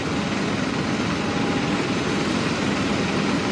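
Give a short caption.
Jet airliner running at the stand, a steady rushing roar with a faint low hum underneath.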